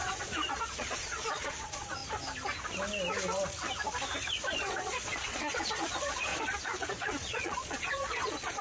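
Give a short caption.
A flock of young chickens calling continuously: many short, overlapping clucks and chirps.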